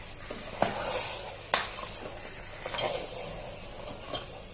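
A metal spatula stirs raw chicken pieces through onion-spice masala in a pressure cooker, knocking against the pot three times, loudest a little under two seconds in, over a soft steady sizzle of the masala frying.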